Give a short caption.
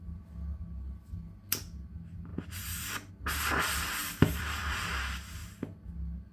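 A disposable lighter held to a carbide lamp's burner, struck several times to ignite the acetylene: sharp clicks and scraping strikes.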